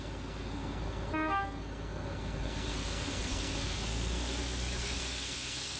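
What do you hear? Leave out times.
Narrow-gauge 0-4-2T tank engine No.6 Mr G giving two short whistle toots.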